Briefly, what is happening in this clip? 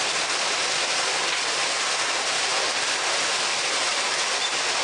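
Artificial waterfall: a single stream of water falling from a spout into a shallow stone pool, splashing with a steady, even rush.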